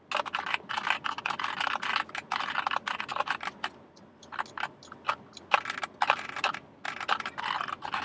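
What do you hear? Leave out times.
Typing on a computer keyboard: quick runs of keystrokes broken by a few short pauses.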